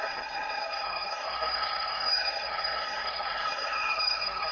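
Helicopter in flight heard from inside the cabin: a steady, loud running noise with several high, steady whining tones from the turbine and gearbox.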